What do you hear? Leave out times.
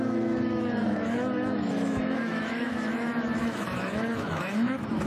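Polaris snowmobile engine running hard at high revs as it skims across water.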